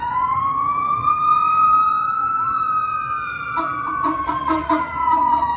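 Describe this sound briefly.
Fire truck sirens wailing, several rising and falling tones overlapping and growing louder.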